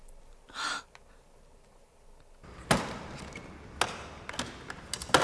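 A soft breath near the start, then hand tools knocking and clacking in a plastic toolbox: four sharp knocks over about two and a half seconds, the first and last loudest, with a little echo.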